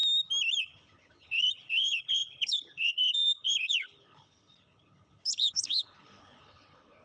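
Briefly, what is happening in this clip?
Oriental magpie-robin singing loud, varied whistled phrases of rising and falling notes in bursts with short pauses. A few harsh, scratchy notes come in among them.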